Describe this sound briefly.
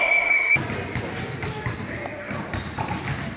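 A basketball bouncing on a hardwood gym floor during play, with many sharp bounces. Indistinct voices and shouts from players and onlookers echo in the large gym.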